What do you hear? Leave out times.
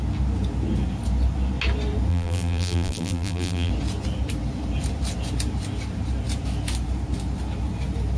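Dried Provençal herbs shaken from a small glass spice bottle over a raw chicken.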